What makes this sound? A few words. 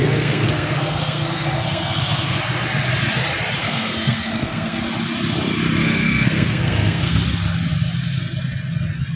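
road traffic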